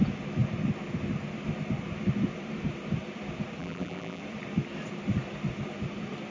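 Soft, irregular low thumps and bumps, several a second, from a small dog and a man play-wrestling on a couch, over a steady low hum.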